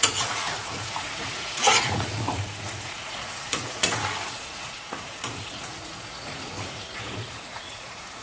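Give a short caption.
Potatoes, onion and tomato frying in mustard oil in a wok, sizzling steadily while a metal spatula stirs them, with scrapes and clicks of the spatula against the pan.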